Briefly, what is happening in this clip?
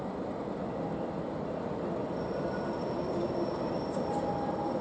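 Class 37 diesel locomotive with its English Electric V12 engine running as it draws slowly into the platform at the head of a train, growing steadily louder as it approaches.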